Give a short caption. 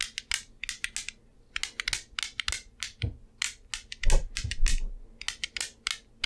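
Fidget cube's small switch being flicked close to the microphone: runs of sharp clicks, some fast and some spaced out.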